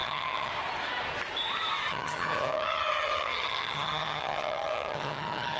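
Volleyball gym sounds: young players' and spectators' voices shouting, calling and cheering in overlapping drawn-out calls, with a few sharp thumps of the ball being hit or bounced.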